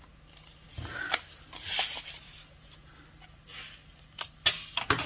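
Small scissors snipping the corner off a cardstock strip to angle its glue flap: a few short, quiet snips with paper handling, more of them near the end.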